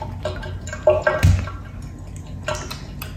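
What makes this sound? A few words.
cat lapping water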